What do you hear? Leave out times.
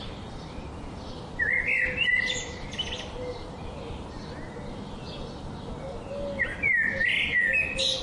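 A songbird singing short warbled phrases that start low with quick rising and falling notes and end in a high twitter.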